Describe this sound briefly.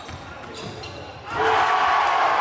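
Basketball game sounds echoing in a gym: a ball bouncing on the hardwood court, with indistinct voices of players and spectators throughout.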